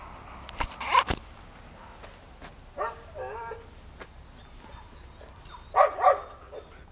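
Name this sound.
dog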